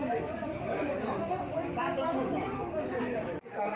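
Speech only: a man talking into a microphone with overlapping crowd chatter. Near the end the low background hum cuts off abruptly and the voices carry on.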